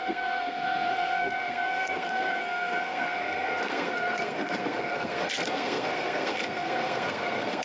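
Japanese level-crossing alarm sounding a steady ringing tone, over a rumbling noise with a few sharp clicks.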